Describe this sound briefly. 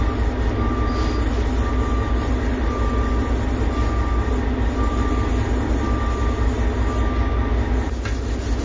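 Abrasive scuff pad rubbing over sheet-metal truck hood panels against a steady shop hum.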